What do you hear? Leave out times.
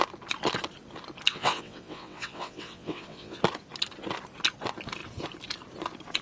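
Close-up chewing and crunching of fried quail: crisp skin and bone cracking between the teeth in rapid, irregular crackles.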